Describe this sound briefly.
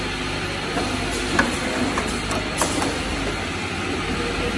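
Automatic four-nozzle liquid filling machine running, with a steady mechanical noise from its conveyor and a few sharp clicks here and there.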